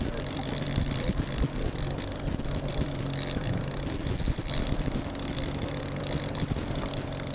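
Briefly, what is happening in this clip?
Boat engine running steadily while trolling, a low even drone.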